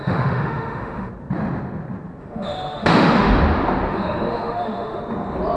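Volleyball being struck during a rally in an echoing gym. There are three sharp hits about a second or so apart, the third, about three seconds in, the loudest, each trailing off in the hall's reverberation. Players' voices can be heard under it.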